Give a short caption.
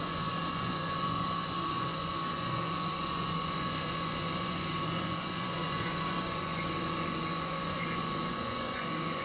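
CNC milling machine face-milling a steel plate under flood coolant, giving a steady high-pitched whine of several held tones over a hiss of cutting and coolant spray.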